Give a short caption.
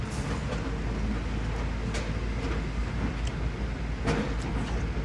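Diesel engine of heavy construction machinery running steadily, with scattered sharp knocks and clanks over it.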